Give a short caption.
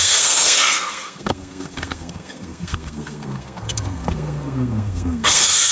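Power drill boring into wood in three long bursts.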